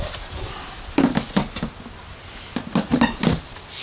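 Plastic cooler mash tun's lid being closed and pressed shut: a few sharp plastic knocks in two clusters, about a second in and about three seconds in, the later ones loudest.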